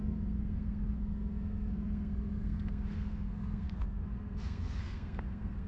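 Pickup truck engine idling with a steady low rumble, its exhaust pipe broken and leaking. A few crunches of footsteps on gravel come over it.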